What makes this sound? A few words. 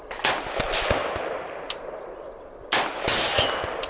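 rifle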